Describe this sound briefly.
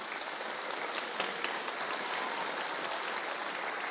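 Audience applause.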